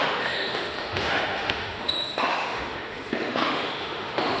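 Shuttlecock rally: a series of sharp, irregular knocks as players kick the shuttlecock back and forth, echoing in the sports hall, with a short high squeak about two seconds in.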